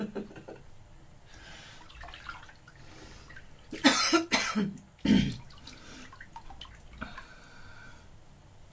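Woman moving about in a bathtub: bath water sloshing, with a few short, loud sounds about halfway through.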